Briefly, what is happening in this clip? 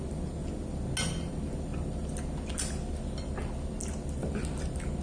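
Metal spoon clinking and scraping against a ceramic plate, about eight sharp clicks spread irregularly.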